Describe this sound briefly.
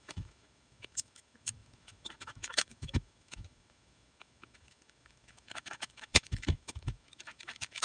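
Irregular clicks, snips and short scratchy strokes of hands working over a smartphone on a rubber repair mat, as strips of tape are cut and pressed across its newly fitted screen.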